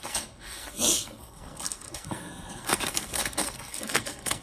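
Padded plastic mailer being slit with a small blade and pulled open: one sharp rip about a second in, then scattered crinkles and clicks of the plastic as it is worked apart.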